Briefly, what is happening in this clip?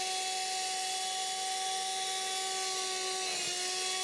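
KEYNICE KN-108W 80 W 12 V handheld wet-and-dry car vacuum running steadily with its nozzle on a soaked sponge, sucking up water: a motor whine over a rush of air.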